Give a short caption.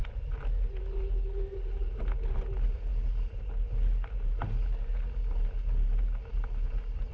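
Wind buffeting the microphone while riding a bicycle on a gravel track, heard as a heavy, uneven low rumble. Scattered sharp clicks and rattles come through it, from the bike and the gravel under the tyres.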